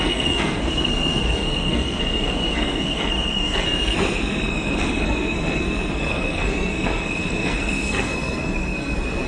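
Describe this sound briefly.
A New York City subway train of stainless-steel R160 cars runs past close by on the track beside the platform. The cars rumble steadily under a high, steady squeal from the steel wheels on the rails.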